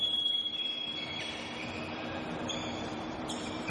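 Volleyball referee's whistle blown once: a long, steady, high-pitched blast that starts sharply and fades after about a second and a half, signalling the serve. A ball strike follows near the end, over a steady low hum of the hall.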